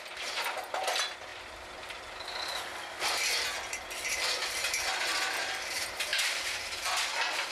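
Drilling rig floor during a drill-pipe connection: metal-on-metal clanking and clinking of pipe-handling gear over steady rig machinery noise, which grows louder about three seconds in.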